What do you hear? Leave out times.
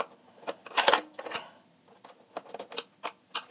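Small screwdriver turning screws out of a plastic cassette recorder case: a run of small clicks and scratchy ticks.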